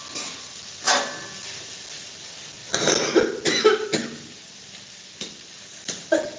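A woman coughing in several short fits: once about half a second in, a run of coughs around the middle, and another run near the end.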